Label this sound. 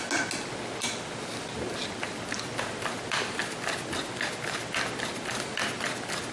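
screwdriver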